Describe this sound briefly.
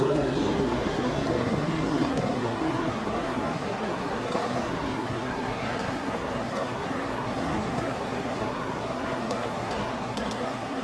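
Amera Seiki MC-1624 CNC vertical machining center running with a steady mechanical hum and no loud noise from its axis feed bearings.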